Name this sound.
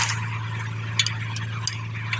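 wrench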